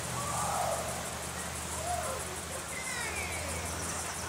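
Birds calling in short rising chirps, with a fast ticking trill near the end, over a steady low hum.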